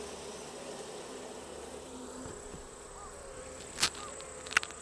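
Japanese honeybees buzzing faintly over an open hive, a low steady hum. Two short sharp clicks sound near the end, less than a second apart.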